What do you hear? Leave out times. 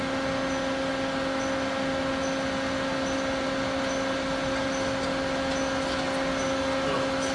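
Doosan Lynx 220LC CNC lathe running a program.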